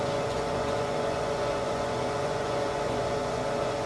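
Room tone: a faint, steady electrical hum over even hiss, unchanging throughout.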